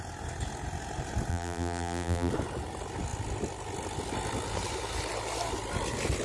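Mahindra 575 tractor's diesel engine running hard as it pulls a heavily loaded sugarcane trolley, a steady low rumble with uneven low thumps.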